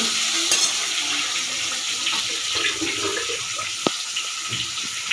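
Potato chunks frying in hot oil in a steel kadai: a steady sizzle, with a metal spatula stirring them and giving a few light clicks against the pan.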